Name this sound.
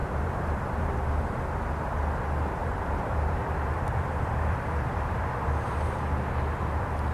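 ambient rumble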